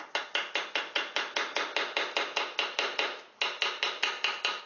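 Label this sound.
hammer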